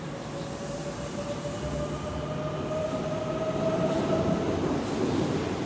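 Kintetsu 23000 series Ise-Shima Liner electric train pulling out and accelerating. A whine from its traction motors rises steadily in pitch and fades about four seconds in, while the running noise of the wheels on the rails grows louder.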